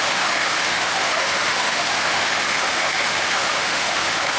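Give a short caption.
Steady rainfall, an even hiss of many drops.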